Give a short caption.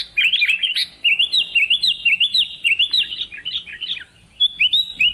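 Sooty-headed bulbul (kutilang) singing.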